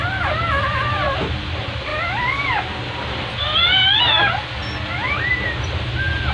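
Newborn border collie puppies crying: a string of high, squeaky cries that waver up and down in pitch, the loudest about three and a half seconds in.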